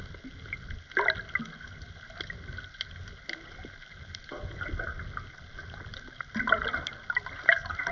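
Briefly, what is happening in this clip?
Underwater ambience heard through a GoPro Hero 10 submerged in the sea: a low rumble of moving water with frequent, irregular sharp clicks and crackles.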